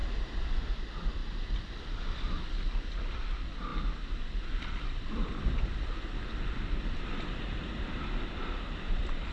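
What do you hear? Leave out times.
Broken surf rushing and foaming around a stand-up paddleboard as it is paddled out through whitewater, with wind buffeting the microphone.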